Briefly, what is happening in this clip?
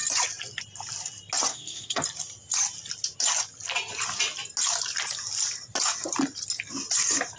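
A hand squeezing and mixing raw chicken pieces through a wet yogurt-and-spice marinade in a steel bowl.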